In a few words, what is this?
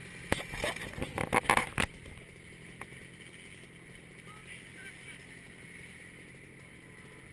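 motorcycle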